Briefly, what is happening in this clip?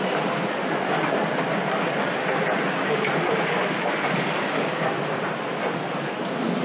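A loud, steady mechanical rumble with scattered small clicks.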